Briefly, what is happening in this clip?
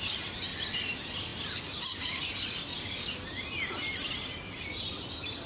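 A dense chorus of many birds chirping and twittering, high-pitched and continuous, with a few short downward-sliding calls.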